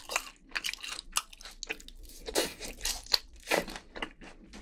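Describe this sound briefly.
Crunching and chewing of crispy sauce-glazed Korean fried chicken: a continuous irregular run of crackling bites and chews, with louder crunches now and then.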